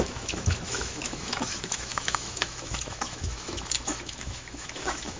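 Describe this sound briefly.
Litter of three-week-old Standard Schnauzer puppies nursing: many small irregular wet clicks and smacks of suckling, with the mother dog panting.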